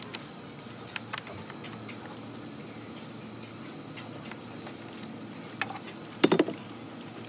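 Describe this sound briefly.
Light clicking and ticking of a small T25 Torx key turning the screws of a plastic air filter cover.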